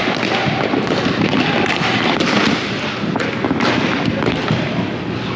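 Spectators clapping and cheering, swelling about a third of half a second in, with many sharp claps and knocks throughout.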